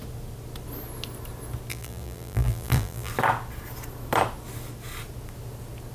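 A few light knocks of a small stainless revolver frame and its loose steel side plate being set down on a tabletop, clustered between about two and four seconds in, over faint room tone.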